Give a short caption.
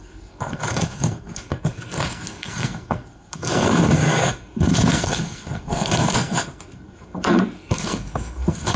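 A cardboard shipping box being opened by hand: a knife slitting the packing tape, the tape worked loose, and cardboard flaps scraping and rustling as a shoebox is taken out. The sounds come in irregular bursts.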